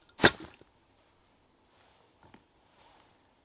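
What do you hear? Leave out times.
Knife cutting into a wooden stick: a handful of separate sharp cuts and clicks.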